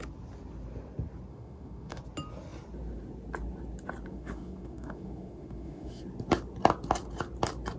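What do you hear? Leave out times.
Foil lid being peeled off a plastic Greek yogurt cup.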